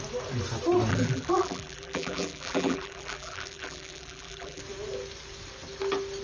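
Slices of meat sizzling on a grill pan over a portable gas stove, a steady hiss, with a few sharp clicks of chopsticks on the pan, the loudest about three seconds in. A brief voice sounds about a second in.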